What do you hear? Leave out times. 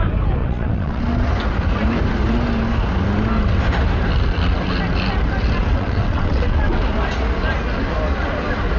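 Farm tractor engines running as they tow wrecked banger cars, with indistinct voices behind. The sound changes abruptly a few times where the footage is cut.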